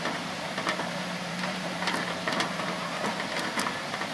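Hailstones falling and striking leaves, ground and hard surfaces: a dense steady rush of irregular sharp clicks and ticks. A steady low hum runs underneath.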